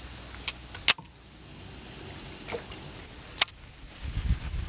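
Steady high-pitched cicada chorus in summer heat, with sharp clicks about a second in and again after three and a half seconds, and low rumbling thumps near the end.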